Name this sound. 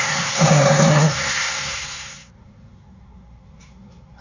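water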